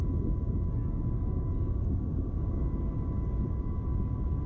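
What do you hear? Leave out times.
Steady wind and road rumble on the microphone of a camera mounted outside a moving car, heaviest in the low range, with a thin steady whine over it.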